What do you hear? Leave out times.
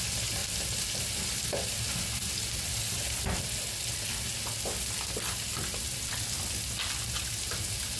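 Two steaks frying in butter with garlic in a non-stick pan, sizzling steadily, with scattered pops and spits of hot fat.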